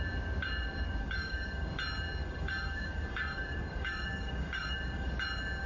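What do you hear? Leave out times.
CSX diesel-electric freight locomotives rumbling past at low speed while street running.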